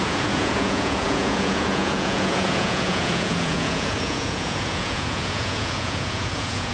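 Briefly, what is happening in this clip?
Steady road traffic on a busy city street.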